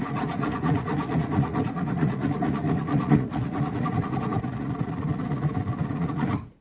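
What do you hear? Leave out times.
A thin round file rasping steadily in the hole of a brass pipe end cap, metal on metal.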